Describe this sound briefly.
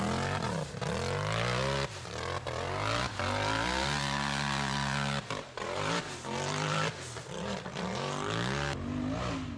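Side-by-side UTV engines revving hard, their pitch climbing and dropping again and again as the machines accelerate and shift. The first part is heard from inside the cab. After a cut, the rest is heard from the hillside as UTVs race up a dirt hill climb.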